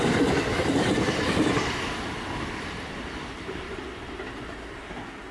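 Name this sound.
train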